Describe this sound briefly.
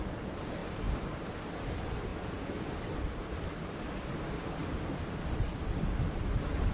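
Sea swell washing and breaking against rocks, a steady rushing surf, with wind gusting on the microphone in low rumbles.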